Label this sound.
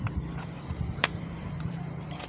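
metal hardware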